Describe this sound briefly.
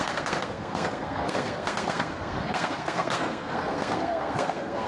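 Firecrackers going off inside a burning New Year's Eve effigy.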